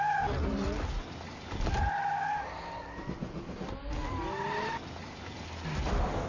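Maruti Suzuki Swift hatchbacks drifting: tyres squeal in three short screeches between rising engine revs and a low rumble, and the sound fades away near the end.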